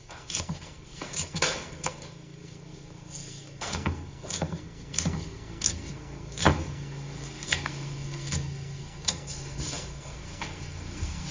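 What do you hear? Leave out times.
Kitchen knife cutting a shallot on a round wooden chopping board: irregular sharp taps of the blade on the wood, a few much louder than the rest.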